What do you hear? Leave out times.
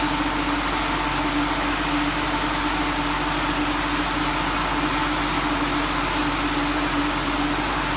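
An engine running steadily at one constant speed, a continuous even hum.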